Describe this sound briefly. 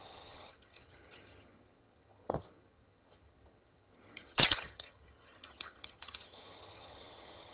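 Aerosol can of satin spray paint hissing in bursts.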